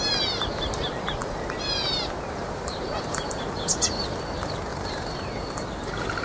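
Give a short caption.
Birds calling: many short high chirps over a steady high trill.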